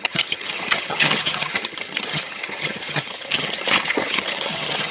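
Footsteps through dry leaves and fallen brush, with twigs snapping and crackling and leaves rustling in short, irregular bursts.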